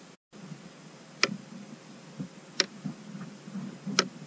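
Three sharp clicks about a second and a half apart over a low, muffled rumble, with a brief dropout to silence just before the first half-second ends.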